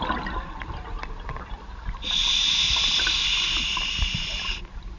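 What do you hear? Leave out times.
Scuba diver breathing through an open-circuit regulator underwater.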